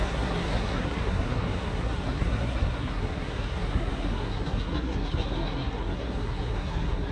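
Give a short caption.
Steady low rumble of idling diesel semi trucks.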